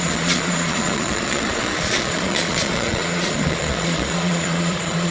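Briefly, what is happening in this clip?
Steady low hum and air noise from running room appliances in a small room, with a few faint clicks and soft bumps from the camera being handled.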